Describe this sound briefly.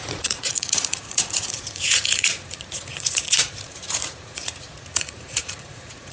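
Dry, papery garlic skins crackling and tearing as cloves are peeled with a small knife.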